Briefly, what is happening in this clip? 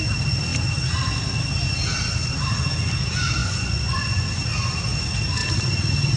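Steady outdoor background.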